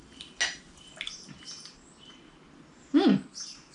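Coffee being tasted off spoons: a short sharp click, a few faint ticks, then a brief voiced "mm" of approval just after three seconds in.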